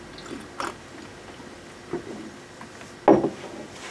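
A few faint handling noises, then one sharp knock about three seconds in: an object set down on a desk.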